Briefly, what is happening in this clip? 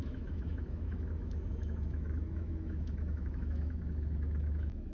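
Inside an Alexander Dennis Enviro400H hybrid double-decker bus on the move: a loud, continuous low rumble from the drivetrain and road.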